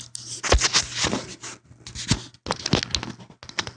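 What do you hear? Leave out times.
Irregular knocks, thumps and rustling of handling noise as the phone is moved about close to the microphone.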